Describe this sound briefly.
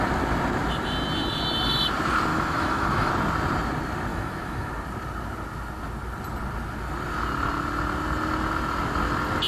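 Bajaj Pulsar single-cylinder motorcycle engine accelerating through the gears.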